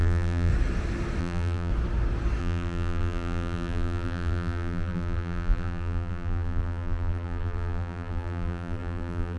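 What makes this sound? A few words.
wind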